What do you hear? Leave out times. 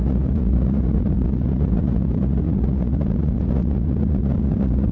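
Steady, loud low rumble of a Boeing 737's engines and airframe, heard from inside the passenger cabin during the takeoff run.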